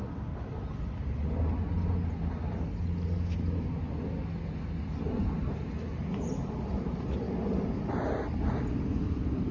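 A car engine's steady low hum, growing a little louder toward the end, with a brief scuff about eight seconds in.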